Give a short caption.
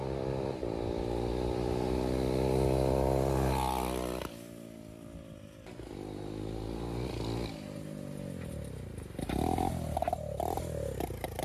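Turbocharged small engine of a home-built shopping-cart go-kart running and being revved. Its pitch climbs and drops again and again.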